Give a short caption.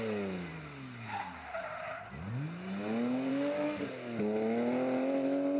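BMW E30 325i rally cars' 2.5-litre straight-six engines revving hard up through the gears and dropping back off the throttle as they pass, one after another.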